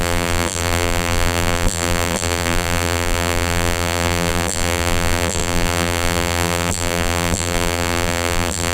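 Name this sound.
computer mouse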